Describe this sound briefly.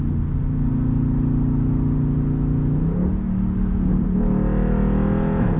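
Straight-piped Jeep Grand Cherokee SRT V8 exhaust droning while cruising on the highway, heard from inside the cabin. The engine note rises and falls several times as the throttle and gears change.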